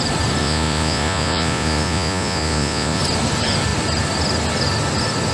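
Insects chirping in a steady rhythm, a few high pulses a second, over a steady low rumble.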